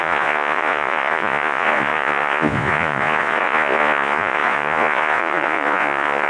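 Live theatre audience applauding and laughing steadily, a dense crowd clapping after a punchline.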